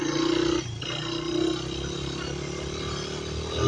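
Dirt bike engine running as the bike rides across grass, revving up briefly just after the start and again, louder, near the end.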